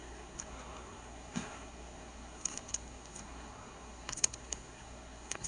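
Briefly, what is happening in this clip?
Plastic push-buttons on a humidifier's control panel clicking as they are pressed: several sharp single clicks.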